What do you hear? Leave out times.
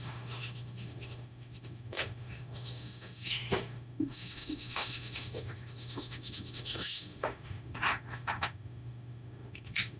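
Felt-tip marker scribbling on paper while colouring in, in runs of quick scratchy strokes.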